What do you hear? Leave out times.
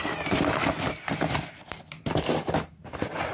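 Cardboard box being torn and pulled open by hand: irregular ripping and crinkling with a few sharp clicks.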